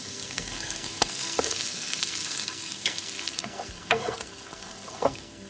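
Minced garlic and then shrimp sizzling in melted margarine in a nonstick wok as a wooden spatula stirs them, with a few sharp knocks of the spatula against the pan. The sizzle fades toward the end.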